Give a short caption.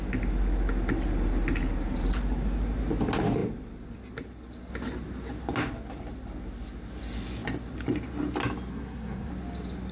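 Scattered clicks and knocks of a charger circuit board and tools being handled on a workbench.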